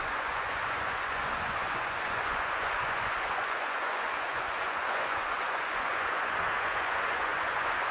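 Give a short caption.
Steady rush of a waterfall's falling water, unbroken throughout, with a few faint low thumps here and there.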